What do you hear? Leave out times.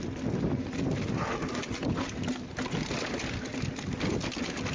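Mountain bike riding down a rough trail: wind rushing over the microphone, with tyres on dirt and rock and the bike rattling in a steady run of small knocks and clatters.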